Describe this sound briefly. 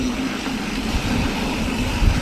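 Mountain bike ridden fast down a dry dirt singletrack: wind rushing over the microphone and tyres rumbling over the dirt, with scattered clicks and knocks of the chain and frame rattling over bumps.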